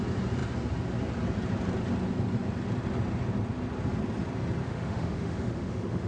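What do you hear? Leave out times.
A road vehicle's engine running close by: a steady low hum over street traffic noise.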